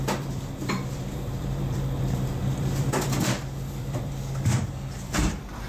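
Clatter of dishes and utensils: a series of short sharp knocks and clinks, the two loudest near the end, over a steady low hum that stops about four and a half seconds in.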